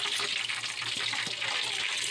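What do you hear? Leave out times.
Chicken pieces deep-frying in hot oil in a metal wok: a steady loud sizzle, with a few sharp clicks of tongs against the wok.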